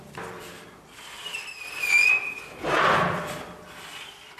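Felt-tip marker squeaking as it is drawn across the rusty steel of a cut-down drum, followed about three seconds in by a short scraping rub.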